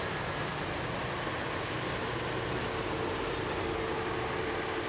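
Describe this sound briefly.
Loram rail grinder train grinding the rails as it moves through the interlocking: a loud, steady, harsh grinding hiss over a low rumble of the train.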